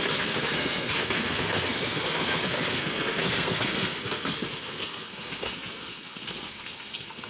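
Wheels of a heavy freight train's open wagons clattering on the rails as the last cars pass and roll away, the sound fading steadily.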